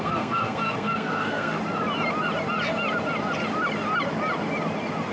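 Several birds calling at once: a quick run of short, repeated call notes, several a second and overlapping, busiest around the middle, over a steady background noise.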